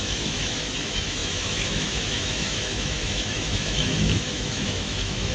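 Severe storm wind from a tornadic thunderstorm, a steady dense rushing noise with no distinct tones.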